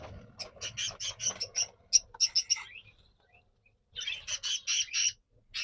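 Budgerigar squawking in two runs of quick, high calls, the second run shorter, while it is being caught in the hand.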